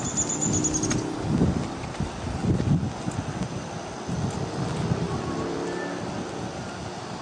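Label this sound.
wind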